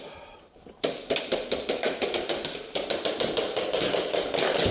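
Footsteps running up wooden stairs, a quick even run of knocks about six a second, starting about a second in.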